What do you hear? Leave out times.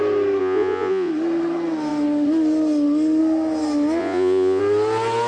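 Rally car engine revving hard near full throttle, its pitch climbing and dropping sharply at each gear change.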